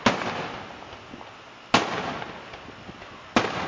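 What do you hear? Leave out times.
Aerial fireworks display.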